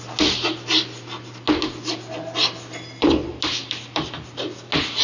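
Chalk writing on a chalkboard: faint, irregular taps and short scratchy strokes as letters are written, over a steady low hum.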